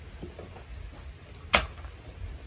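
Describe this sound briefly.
Hard wooden knocks from splitting hardwood firewood by hand: five sharp strikes.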